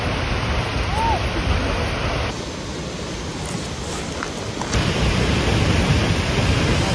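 Steady rush of a waterfall's falling water, with wind on the microphone. The sound is a little quieter between about two and a half and four and a half seconds in, where the shot changes.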